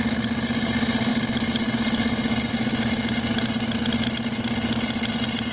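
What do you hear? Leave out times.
Hand-held pneumatic rock drill, fed by hose from a tractor-driven compressor, hammering a hole into quarry rock with a loud, steady, hissing clatter over a constant hum.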